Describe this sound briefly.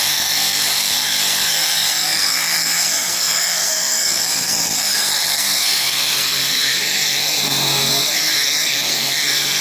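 Compressed air blasting steadily through an air-filter cleaning wand inside a large cylindrical engine air filter, a loud continuous hiss as the dirty filter is blown clean from the inside out.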